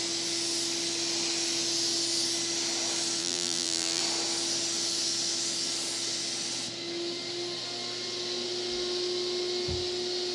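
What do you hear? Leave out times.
HVLP paint sprayer running: the turbine's steady whine.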